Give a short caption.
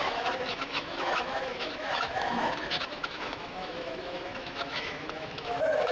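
Marker pen scratching and tapping on paper in short irregular strokes while someone writes, over a steady background hiss.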